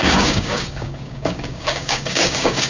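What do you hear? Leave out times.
Hands unwrapping and handling trading-card packs: plastic wrappers crinkling and cards flicking against each other in irregular sharp crackles and clicks.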